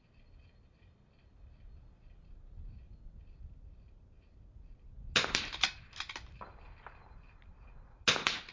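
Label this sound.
rifle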